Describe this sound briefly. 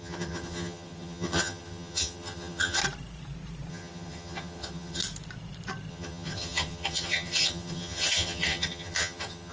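LOMO Lubitel 166 plastic-bodied twin-lens reflex camera being handled and worked by hand.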